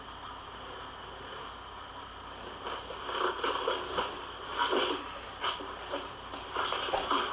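Heavy cardboard shipping boxes being handled and torn open by hand: after a quiet stretch, scattered rustles, scrapes and tearing noises from about two and a half seconds in.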